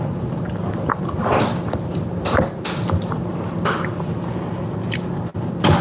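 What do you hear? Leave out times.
Biting and chewing a sugar-coated gummy candy close to the microphone: a handful of short, faint crunches and mouth clicks.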